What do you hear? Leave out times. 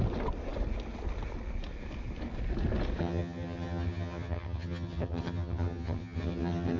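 Wind buffeting the microphone over the rumble and crunch of a Pivot Switchblade mountain bike's tyres rolling fast down a dry dirt and rock trail, with frequent knocks and rattles as the bike hits bumps.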